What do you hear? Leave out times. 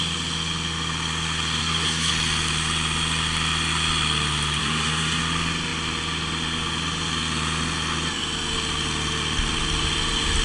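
Kubota M6040SU tractor's diesel engine running steadily as its front blade pushes soil.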